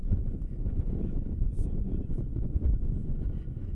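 Wind buffeting the microphone: a loud, uneven low rumble that rises and falls in gusts, with some faint rustling over it.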